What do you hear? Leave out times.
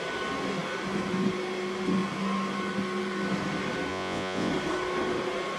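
Comfyer cordless stick vacuum running steadily with an even motor whine as its floor head is pushed back and forth over a hardwood floor.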